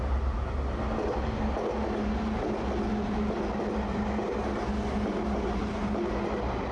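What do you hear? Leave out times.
Sotetsu 8000-series electric commuter train running past close by: a steady loud rumble of steel wheels on rail.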